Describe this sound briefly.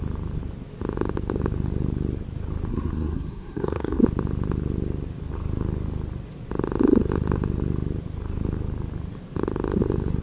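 Domestic cat purring close to the microphone: a steady low rumble that swells and fades with each breath.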